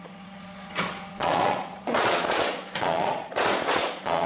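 Nerf Rival Hades spring blaster firing foam balls in quick succession: about five or six sharp clacking shots and priming strokes, roughly one every half second to second.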